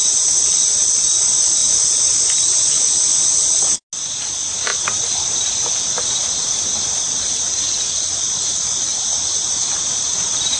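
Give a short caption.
Steady, high-pitched chorus of insects, with a pulsing layer a little lower beneath it.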